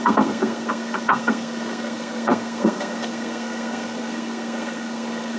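A quick cluster of sharp clicks and knocks, mostly in the first half, over a steady low hum.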